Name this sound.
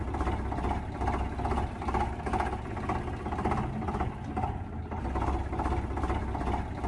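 tractor engine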